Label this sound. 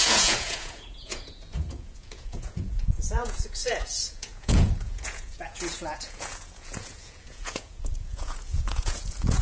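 car starter motor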